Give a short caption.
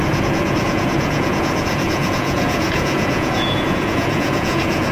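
A crayon scribbling back and forth on paper: a faint, steady rubbing scratch.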